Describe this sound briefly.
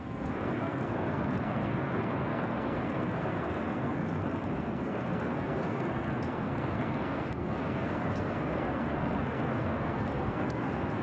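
Lava fountains jetting from the erupting vent of the Cumbre Vieja volcano.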